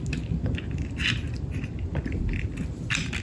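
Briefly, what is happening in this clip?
Small plastic toy parts being handled and fitted together: faint light clicks and rustles as the seat pieces of a toy stroller are pushed into its frame.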